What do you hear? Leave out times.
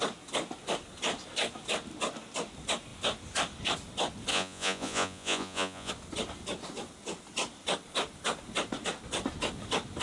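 Steam locomotive working hard at the head of a passenger train.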